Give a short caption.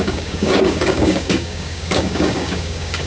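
HP Officejet Pro 8630 inkjet printer working through a printhead cleaning cycle: a run of irregular mechanical clicks and knocks.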